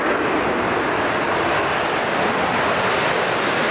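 Concorde's four Rolls-Royce Olympus turbojets at full takeoff power with reheat lit: loud, steady jet noise as the aircraft accelerates down the runway.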